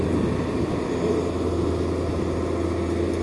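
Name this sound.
engine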